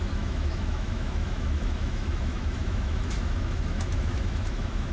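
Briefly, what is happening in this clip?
City bus under way, heard from inside the passenger cabin: a steady low rumble of engine and road noise.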